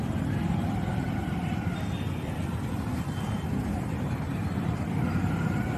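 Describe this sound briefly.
Steady rumble of road traffic, with a few faint, short high tones over it.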